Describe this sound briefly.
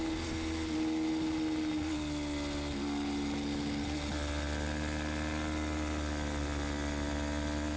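Small-displacement race sportbike engine at full throttle, heard from on board with wind rush.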